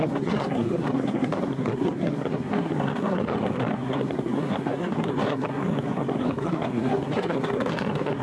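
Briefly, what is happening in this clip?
Kawasaki Vulcan 800's V-twin engine running steadily through Vance & Hines Straight Shots pipes with the baffle plugs removed, with wind noise on the microphone.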